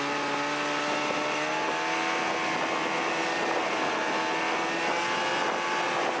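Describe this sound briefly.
Snowmobile engine running under way, heard from the rider's own seat.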